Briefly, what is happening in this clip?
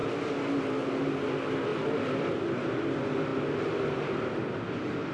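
Dirt late model race cars' V8 engines running hard at racing speed on the dirt oval, a steady, loud engine din that never lets up.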